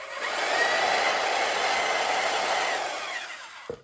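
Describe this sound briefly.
Portable band saw running and cutting through a red plastic jack base in three runs.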